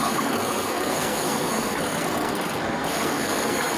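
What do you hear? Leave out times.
Fishing reel working steadily as a big fish is played on a hard-bent rod, a continuous mechanical whirr.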